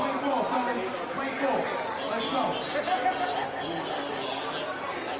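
Crowd chatter: many spectators talking at once, overlapping voices with no single speaker standing out.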